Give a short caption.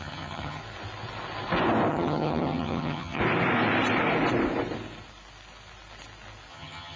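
A 1934 Citroën Traction Avant crashing as it tumbles down a rocky slope: two loud, sudden crashes of metal and rock.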